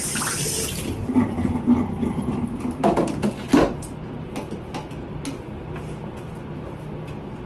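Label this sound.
water tap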